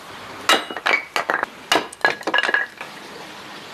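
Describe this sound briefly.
Hatchet splitting firewood into kindling on a chopping block.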